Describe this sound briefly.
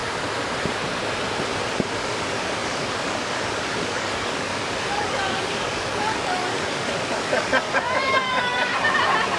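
Small waterfall pouring over rocks into a pool, a steady rush of water.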